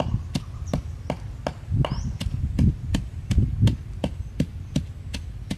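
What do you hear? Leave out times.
Wooden pestle pounding chilies, garlic and herbs in a mortar.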